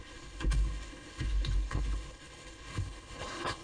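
Typing on a computer keyboard: an irregular run of key clicks with soft low thumps, then a single louder click just before the end.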